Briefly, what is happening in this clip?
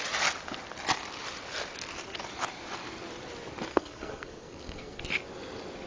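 Scattered crackles, clicks and rustles of footsteps and close handling by the trunk. A faint steady hum.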